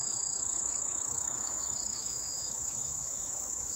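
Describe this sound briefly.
Crickets and other insects calling.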